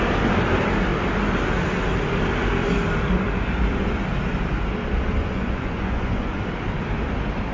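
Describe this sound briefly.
City street traffic.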